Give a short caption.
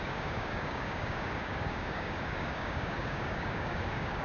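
Steady rush of air over the microphone of a tail-mounted camera on a radio-controlled electric airplane in flight: an even hiss and rumble with no clear motor tone.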